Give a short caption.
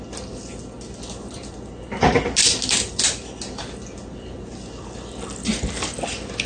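Cooked shellfish shells being cracked and pulled apart by hand, along with chewing and sucking of the meat.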